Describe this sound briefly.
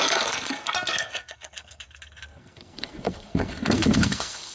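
A string of about nine separate smashes and splashes: painted glass mason jars breaking, and paint-filled balloons bursting on a board of upright nails and splattering.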